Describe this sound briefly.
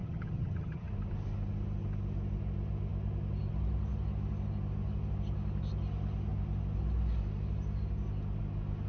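Heavy truck's diesel engine running steadily under way, heard inside the cab as a low drone with road noise.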